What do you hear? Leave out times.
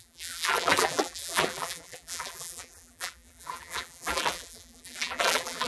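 Pages of a folder of printed patterns being leafed through: faint paper rustling and crinkling in irregular short bursts.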